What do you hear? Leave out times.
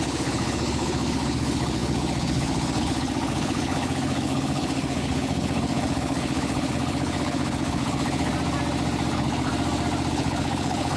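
Outboard engine of a wooden river boat running steadily under way, with a constant hiss over it.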